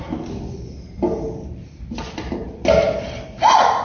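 A few short, quiet voice sounds with pauses between them, the loudest near the end.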